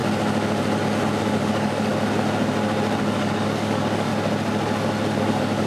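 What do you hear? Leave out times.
Passenger ferry's engines running with a steady low drone, under an even hiss of wind and water rushing past the hull.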